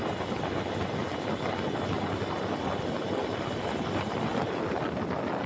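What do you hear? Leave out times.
Steady engine and road noise of a moving vehicle, ridden in the open air.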